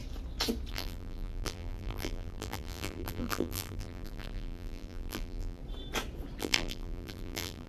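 Close mouth sounds of cooked snails being sucked from their shells and chewed: scattered short slurps, smacks and clicks at an irregular pace, over a steady low hum.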